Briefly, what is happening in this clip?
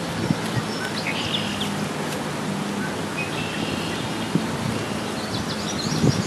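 Outdoor ambience: a steady background hiss with faint, distant small-bird chirps and twitters coming now and then, and a few soft clicks and rustles.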